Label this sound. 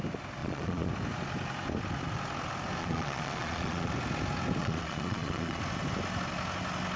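tractor engine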